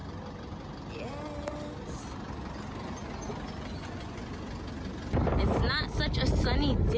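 Steady road noise from a moving car in city traffic. About five seconds in, loud wind buffeting on the microphone starts suddenly, with a voice over it.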